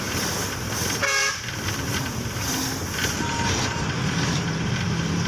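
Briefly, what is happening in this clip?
Steady road and wind noise heard from inside a moving vehicle.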